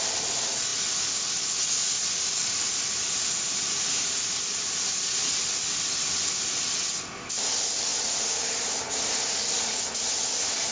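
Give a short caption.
Compressed-air paint spray gun hissing steadily as it sprays paint onto a car's bodywork. The hiss breaks off briefly several times.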